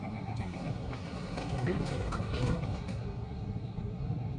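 Door-closing chime of an SMRT Kawasaki C151 train beeping in quick even pulses, fading out about a second in, then the train's doors sliding shut with a knock about two and a half seconds in. A steady high hum from the stationary train runs underneath.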